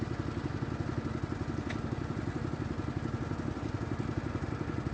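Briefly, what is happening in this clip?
Water pump engine running steadily at a constant speed, draining the prawn pond through a large pipe.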